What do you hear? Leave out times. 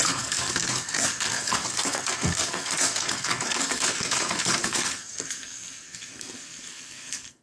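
Battery-powered Chubby Puppies toy dog waddling, its small motor and gears making a rapid clicking rattle on the plastic playset.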